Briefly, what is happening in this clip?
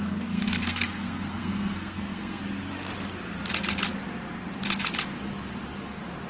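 A car engine running, with steady outdoor traffic noise.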